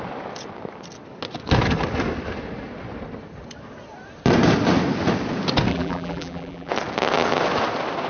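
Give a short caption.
Fireworks display.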